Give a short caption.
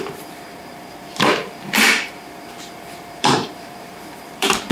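Hard plastic clicks and knocks as the bowl and lid of a Cuisinart food processor are handled and twisted into place on the base.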